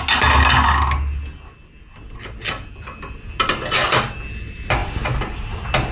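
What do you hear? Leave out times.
Knocks, clinks and scraping of steel parts being handled.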